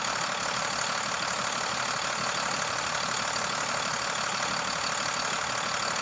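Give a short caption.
International MaxxForce DT inline-six diesel engine idling steadily.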